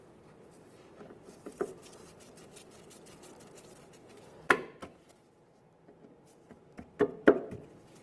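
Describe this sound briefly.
Plastic push-pin retaining clips being pressed into a plastic inner fender liner: a string of sharp clicks and snaps at uneven intervals, some in quick pairs, with faint rustling of the liner between them.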